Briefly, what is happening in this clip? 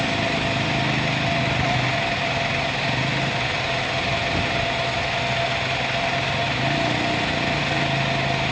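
Heavy construction machinery engines running steadily at a concrete roadworks.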